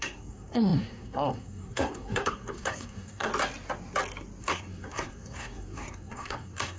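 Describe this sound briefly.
Socket ratchet clicking in quick runs as the 13 mm intake manifold bolts of a VW Beetle 1600 engine are worked loose, with the clack of the socket and tools being handled.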